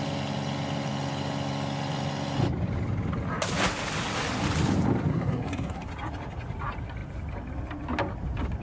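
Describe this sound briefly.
Long-tail boat engine running steadily at a constant speed.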